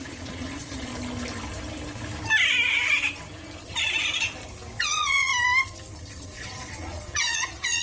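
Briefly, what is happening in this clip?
Tap water running and splashing into a plastic basin.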